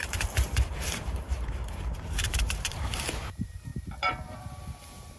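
Small knife working an onion, with crackly scraping of the dry skin under the blade. After a brief pause, about two-thirds of the way through, a single metal clink rings on for a moment.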